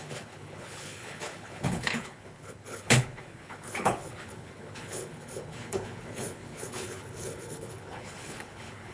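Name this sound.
pen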